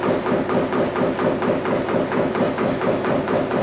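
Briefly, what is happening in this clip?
Sawdust briquetting machine running, its press pounding in a fast, steady rhythm over a continuous drone from its drive.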